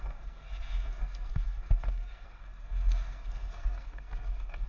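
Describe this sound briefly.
Wind buffeting a helmet-mounted camera's microphone while riding a rough, rocky trail, a constant low rumble with frequent knocks and rattles from the bumps.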